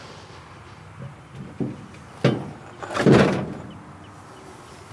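Mini truck settling onto a steel jack stand as the floor jack is let down: a few light clicks and a knock, then one heavy thunk just before three and a half seconds in.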